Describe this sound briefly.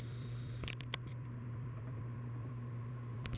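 Hampton Bay Littleton ceiling fan running with a steady low hum.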